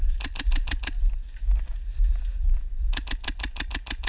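Airsoft electric rifle firing full-auto bursts, rapid even clicks about eight a second: a short burst near the start and a longer one from about three seconds in, over a low rumble.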